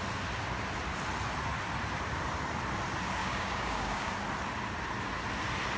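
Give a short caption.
Steady outdoor street noise of road traffic, an even rumble and hiss with no distinct events.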